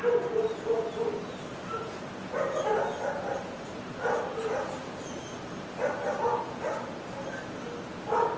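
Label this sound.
dog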